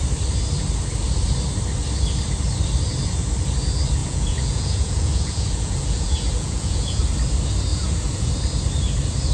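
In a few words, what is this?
insect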